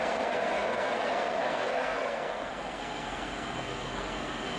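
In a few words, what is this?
train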